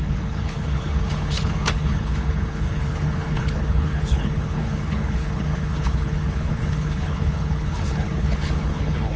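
Boeing 787 cabin noise: a steady low rumble with a constant hum. Pages of a magazine rustle softly a few times as they are turned.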